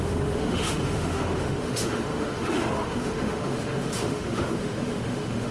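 Nissan Diesel P-U33L city bus heard from inside the cabin as it comes to a stop, its diesel engine idling steadily in neutral. A sharp clack about two and a half seconds in stands out, with lighter clicks around it.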